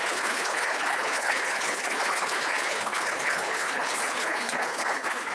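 An audience applauding, a dense, steady clapping.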